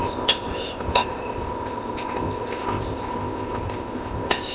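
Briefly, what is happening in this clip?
Metal fork clinking and scraping against a plate while it twirls and lifts noodles: scattered light taps.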